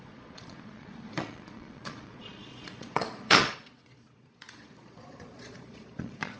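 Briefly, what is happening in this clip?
Small clicks and scrapes of a screwdriver turning screws into a Tefal steam iron's plastic housing.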